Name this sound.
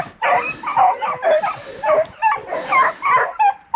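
dog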